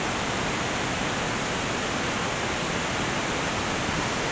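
Steady, even hiss of outdoor background noise, with no distinct sound standing out of it.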